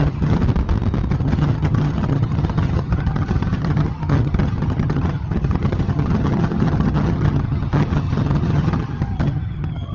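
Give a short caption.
Fireworks display in full barrage: many aerial shells bursting at once in a dense, unbroken run of bangs and crackles, with no pause.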